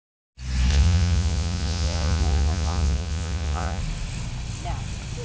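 Steady low rumble, strongest just after the sound begins, with quiet talking over it and a louder voice just before the end.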